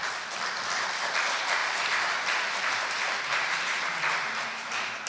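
Audience applause in a hall, a steady patter of many hands clapping that fades away near the end.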